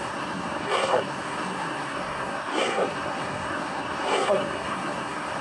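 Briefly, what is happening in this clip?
Yaskawa industrial servo motor making short, repeated positioning moves during auto-tuning.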